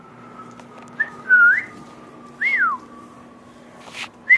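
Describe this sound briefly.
Cockatiel whistling a string of short, clear notes that swoop up and down in pitch, coming in bunches with brief pauses. A faint steady low hum and a few soft knocks lie underneath.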